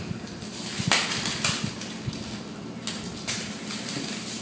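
A cat's booties scuffing and tapping on a ceramic tile floor as it walks stiffly, a handful of irregular soft scrapes.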